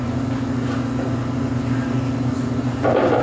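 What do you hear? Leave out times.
Kitchen handling noise as things are put away: a few knocks and clatters.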